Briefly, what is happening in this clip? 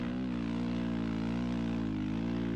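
Dirt bike engine running hard under way.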